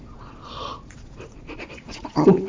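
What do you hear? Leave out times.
A man huffing and panting through his open mouth as he bites and chews a piece of very hot grilled steak, blowing air to cool the meat in his mouth.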